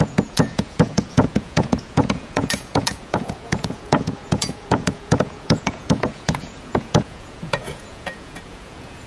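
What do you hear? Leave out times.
Meat cleaver chopping raw meat into mince on a wooden stump chopping block.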